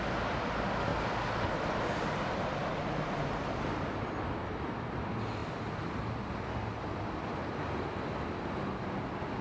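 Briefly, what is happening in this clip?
City street traffic.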